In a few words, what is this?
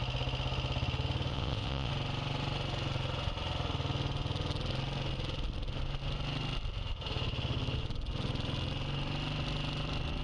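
motorcycle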